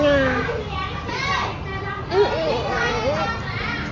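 A young girl's voice talking in short, high-pitched phrases while she eats.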